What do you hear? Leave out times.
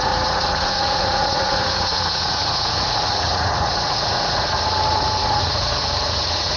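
Rotax 582 two-stroke engine of a Chinook ultralight under a steady high hiss of wind, heard through the wing camera during the approach and landing.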